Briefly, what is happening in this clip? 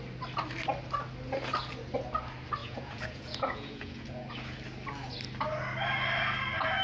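Chickens clucking in short, sharp calls.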